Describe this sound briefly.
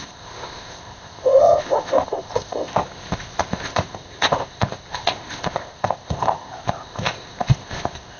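Heavy knives chopping peeled cassava roots on a wooden stump and a wooden board.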